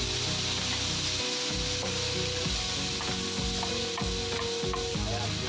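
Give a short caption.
Sliced tomatoes dropped into hot oil with garlic in an aluminium wok.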